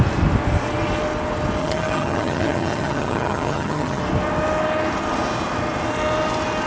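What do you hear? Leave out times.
Scratch-built radio-controlled model airplane's motor and propeller giving a steady whine as it flies.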